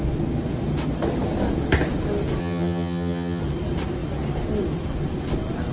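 Steady, loud rumbling ambience of an airliner and boarding area, with a few short clicks and knocks.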